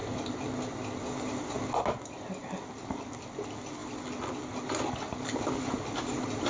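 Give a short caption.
Light handling of a spoon, bowl and plate.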